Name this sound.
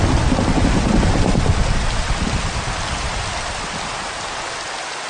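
thunderstorm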